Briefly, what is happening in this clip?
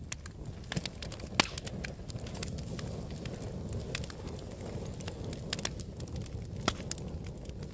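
Wood logs burning in a fireplace: a steady low rumble of flame with irregular crackles and pops.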